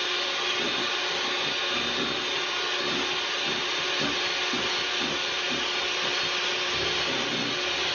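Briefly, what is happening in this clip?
Hamilton Beach electric hand mixer running steadily, its beaters whipping instant coffee, sugar and water into a thick foam in a plastic bowl.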